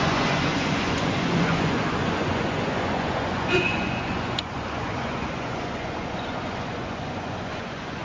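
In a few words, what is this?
traffic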